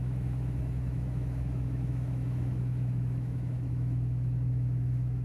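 Fishing boat's inboard engine running at a steady low drone under way, with the rushing hiss of the wake and waves.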